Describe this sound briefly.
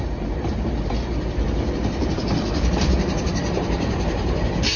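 Freight train passing close by: CSX diesel locomotives' engines and wheels run in a steady, heavy rumble that grows gradually louder.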